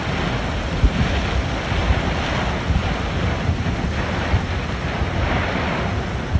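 Heavy wind-driven rain in a violent storm, with strong gusts buffeting the microphone in irregular low rumbles. The sound cuts off abruptly near the end.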